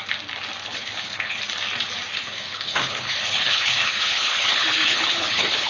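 Sliced onions and chopped tomatoes sizzling in hot oil in a kadai, stirred and scraped with a metal spatula, with a few clicks of the spatula against the pan. The sizzle grows louder and steadier about three and a half seconds in as the tomatoes are turned into the oil.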